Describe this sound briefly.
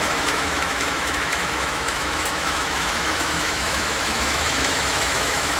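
Model train running on layout track, a steady rumbling clatter of wheels and motor.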